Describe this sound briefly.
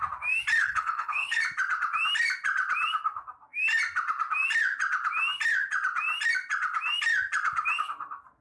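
Grey francolin (teetar) calling loudly in two bouts of about five repeated notes each. Each note is a quick rising whistle dropping into a rattling trill.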